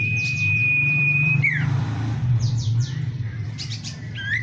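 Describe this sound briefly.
Common iora (cipoh) singing.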